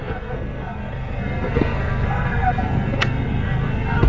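Steady low rumble of idling vehicle engines and traffic, with several people's voices calling faintly in the background and one sharp knock about three seconds in.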